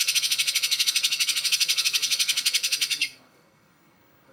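Cucak ijo (green leafbird) giving a long, fast, evenly pulsed rattling trill, the ngekek call. It stops abruptly about three seconds in.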